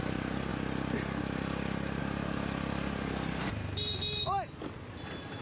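Motor scooter engine running at close range in street traffic, with a steady hum. About three and a half seconds in, a short, louder pitched sound cuts through.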